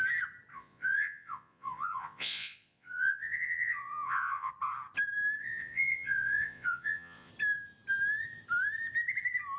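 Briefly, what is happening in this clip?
White-rumped shama (murai batu) singing a loud, varied run of whistled phrases.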